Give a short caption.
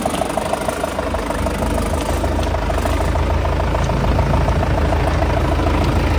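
Mahindra farm tractors' diesel engines running steadily at a low, rumbling idle.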